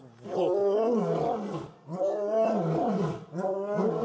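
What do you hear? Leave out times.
Lion roaring in a long bout: several long, loud roars.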